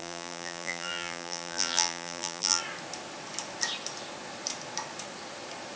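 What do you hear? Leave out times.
Metal lock pick working the pins of a Dom IX 6KG pin-tumbler cylinder under a tension wrench.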